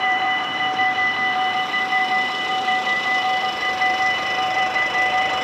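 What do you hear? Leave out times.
Dutch level-crossing warning bell ringing in a fast, even rhythm while the barriers are down, signalling that a train is approaching.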